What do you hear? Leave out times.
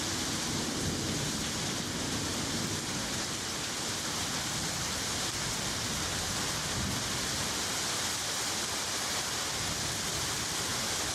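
Steady hiss like heavy rain, with a low rumble swelling up a few times.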